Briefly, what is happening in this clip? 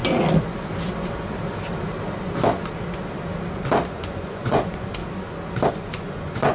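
Cucumbers being cut on a cutting board.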